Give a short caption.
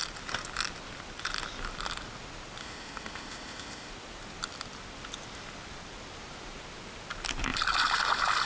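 Shallow water sloshing and splashing.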